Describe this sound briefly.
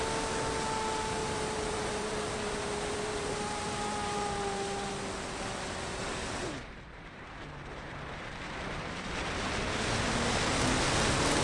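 Rush of air over a flying wing's onboard camera in flight, with the whine of its motor and propeller wandering in pitch.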